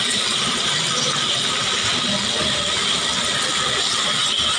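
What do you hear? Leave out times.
Water boiling in an aluminium pot on the stove: a faint, steady bubbling hiss.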